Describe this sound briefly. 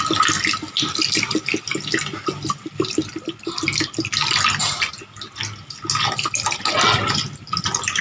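Water poured from a plastic jug into a wok of chicken pieces, splashing and trickling in uneven surges as the pan fills.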